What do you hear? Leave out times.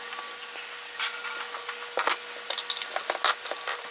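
Plastic cable ties being worked around electrical cords by hand: scattered clicks, rustles and short scrapes.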